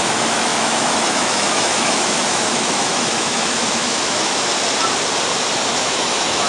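Steady rush of falling and flowing water from a waterfall and its creek, an even roar with no breaks.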